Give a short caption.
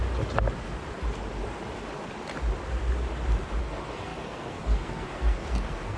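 Steady rush of a flowing river.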